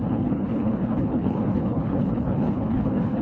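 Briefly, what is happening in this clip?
Cabin noise of an Airbus A320 on its landing rollout, heard from a window seat over the wing.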